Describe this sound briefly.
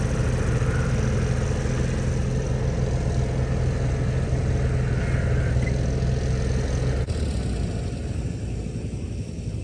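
An engine idling steadily, with a low, even hum.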